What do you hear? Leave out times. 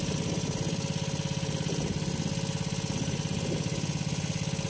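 A small engine aboard the fishing boat running steadily, with an even, rapid firing pulse.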